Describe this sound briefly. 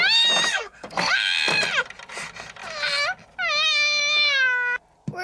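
High, drawn-out cat meows and yowls.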